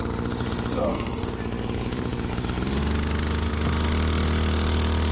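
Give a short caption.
Small petrol outboard motor running steadily.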